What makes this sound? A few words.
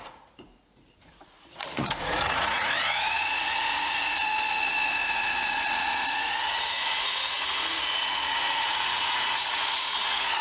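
miter saw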